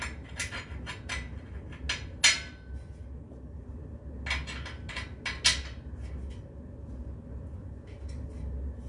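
Steel bed-frame rails and screws clinking and knocking as the parts are handled and fitted together: a run of sharp metallic clicks, the loudest about two and a half seconds in and another cluster around five seconds in, then a brief rustle near the end.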